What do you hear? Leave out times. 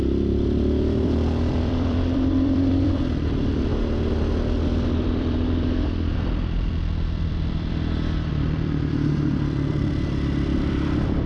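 Hawk 250 dual-sport motorcycle's single-cylinder engine pulling away and accelerating.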